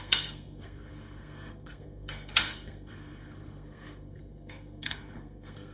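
Freshly assembled Holden 253 V8 bottom end turned over by hand with a breaker bar on the crankshaft nose, rotating freely: scattered light metallic clicks and clinks, the sharpest about two and a half seconds in, over a low steady hum.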